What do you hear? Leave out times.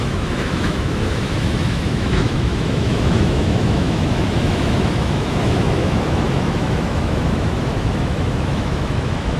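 Ocean surf breaking and washing up a sandy beach, with wind rumbling on the microphone.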